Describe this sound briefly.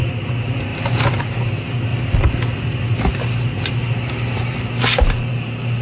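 Kittens scrabbling and wrestling on a quilted nylon cloth: faint rustles with scattered sharp little scratches and clicks from their claws and paws.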